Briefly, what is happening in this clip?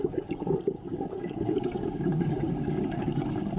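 Scuba diver breathing through a regulator underwater: a short hissing inhale.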